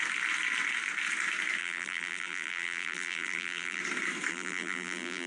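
Stadium crowd applauding, a dense patter of clapping that thins out and dies away about four and a half seconds in, heard through a computer speaker.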